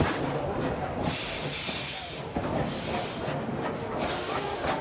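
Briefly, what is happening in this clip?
Moving narrow-gauge train heard from an open carriage window, with continuous running noise from the wheels on the track.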